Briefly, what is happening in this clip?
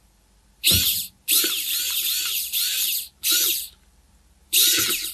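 Pen-style electric precision screwdriver running in short bursts on the small screws of a GoPro Hero 3+ circuit board.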